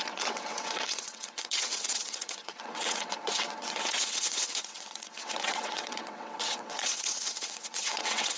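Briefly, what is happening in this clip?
Paper packaging rustling and crinkling in short, irregular bursts as white paper bags and thin wrapping paper are handled and folded.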